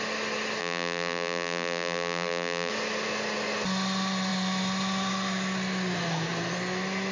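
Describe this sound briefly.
Oster countertop blender running on its liquefy setting, puréeing a green mix of greens and water.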